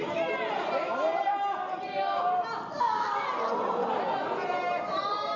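Women's voices shouting and straining in long, wavering cries, several overlapping at once, with no clear words.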